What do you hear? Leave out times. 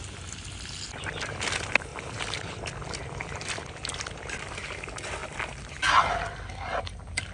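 Liquid being poured in a kitchen, with a few light clicks of utensils.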